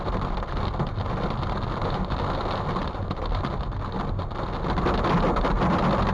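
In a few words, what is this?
hail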